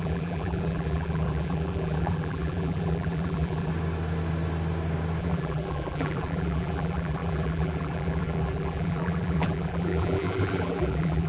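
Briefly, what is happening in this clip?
Diesel engine of a crawler logging tractor running steadily.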